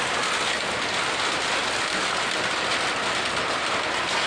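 Heavy rain pouring steadily: a dense, even hiss made of countless close drop impacts.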